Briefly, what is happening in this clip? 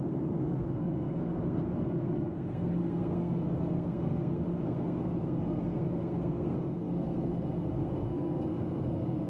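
Steady cabin noise of a Boeing 737-800 airliner on its approach, heard from a seat over the wing: the continuous drone of its CFM56-7B jet engines and rushing airflow, with a low hum running under it.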